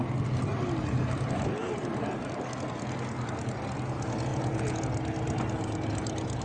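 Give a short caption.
Supermarine Spitfires' piston engines droning steadily at low power as the aircraft come in to land.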